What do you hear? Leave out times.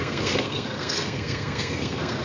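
Small single-cylinder engines of a two-wheel walking tractor and the homemade grass-cutting deck it tows, running steadily under load while mowing tall grass, with scattered sharp clicks.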